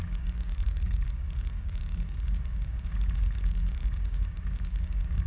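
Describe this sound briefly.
Wind buffeting the camera microphone on a moving cable car.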